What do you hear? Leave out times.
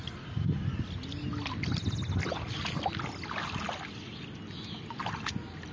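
Hands and bare feet stirring and sloshing in a shallow pool of muddy water, with irregular small splashes and wet clicks as the water is groped through for fish.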